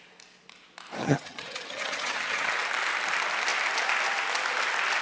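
Audience applause that starts after about a second of near silence and builds to a steady clapping. A brief voice is heard just as the clapping begins.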